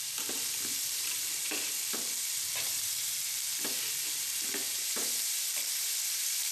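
Diced carrot, beans and onion frying in oil in a metal kadai with a steady sizzle, while a metal slotted spoon stirs and scrapes the pan in short strokes about every half second to a second.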